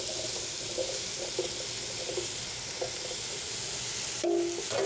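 Vegetables sizzling in a hot pot as drained chickpeas slide in from a stainless steel pan and are stirred with a wooden spoon. A sharp knock with a short ring comes near the end.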